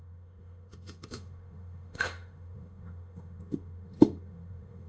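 Scattered light clicks and knocks of a screwdriver and a small power-supply circuit board being handled, the sharpest about four seconds in, over a steady low hum.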